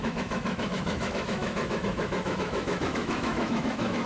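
Steam locomotive dressed as Thomas the Tank Engine running along the track, its exhaust chuffing in a quick, steady rhythm.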